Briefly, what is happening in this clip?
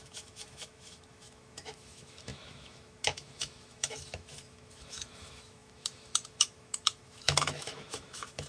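Rotor Riot CL1 carbon-fibre frame plates and arm clicking and tapping against each other as the arm is taken out, flipped and pressed back into place, with small screw and hex-driver clicks. The taps come irregularly.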